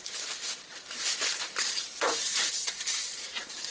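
Dry reed stems being laid into a wooden press: light rustling and scattered clicks of reed against reed and wood, with one sharp knock a little over two seconds in.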